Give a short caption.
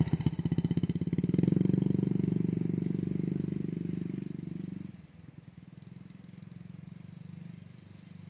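Dirt bike engine running and revving as it rides around. It grows loud and fades away again several times as the bike comes near and moves off.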